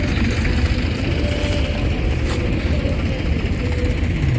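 Steady low engine rumble of the silage-making machine running at an even pace.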